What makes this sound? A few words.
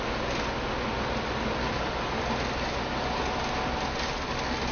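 bus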